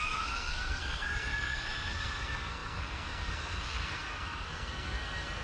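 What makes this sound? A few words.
jet airliner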